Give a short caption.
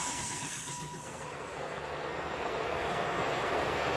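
Double-headed SBB C 5/6 steam locomotives working a train.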